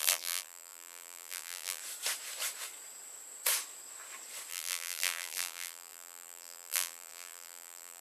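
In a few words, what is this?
shovel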